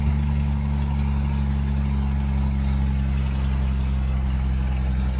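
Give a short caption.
Scania 124's straight-piped diesel straight-six running steadily under load at road speed, heard from inside the cab.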